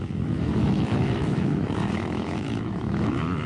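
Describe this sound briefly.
Several motocross dirt bike engines running hard, revving up and down as the bikes race around the track.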